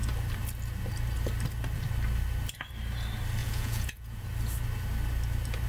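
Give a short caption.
Metal spoon scooping and clinking in a ceramic mug of soup, with liquid sloshing and sips from the spoon, heard as scattered clicks over a loud steady low hum.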